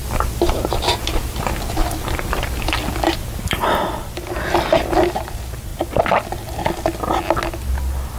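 Close-up mouth sounds of chewing cookie pie, with many short wet clicks and smacks, then sipping iced americano through a straw.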